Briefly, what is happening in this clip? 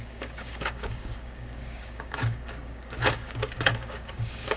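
Trading cards being handled and flicked through, giving scattered light clicks and rustles over a low steady hum.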